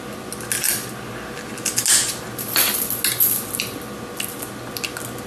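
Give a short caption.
Crab leg shell being cracked open: a scatter of small cracks and clicks.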